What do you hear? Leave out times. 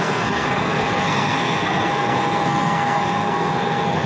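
Boeing 737-800 airliner's jet engines running loud: a continuous roar with steady high whining tones, slowly fading over the stretch.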